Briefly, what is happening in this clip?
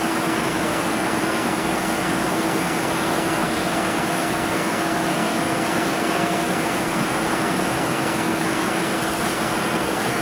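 Steady mechanical hum: an even whoosh under a constant low tone, with no change in level.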